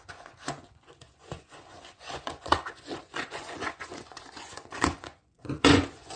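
Scissors cutting open a plastic mailer bag, the plastic crinkling and rustling as it is handled, with a louder rustle about five and a half seconds in.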